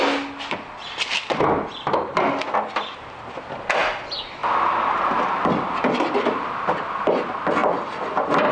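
Clicks, knocks and clunks of a car's hood and its metal prop rod being handled, with a steadier noise running through the second half amid further knocks.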